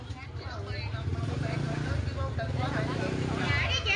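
Motor scooter engine running as it rides past close by, its low rumble swelling and then falling away near the end, under a chatter of people's voices.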